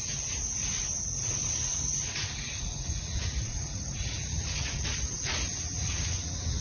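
Steady high-pitched hiss, with a faint click about two and a half seconds in and another about five and a half seconds in.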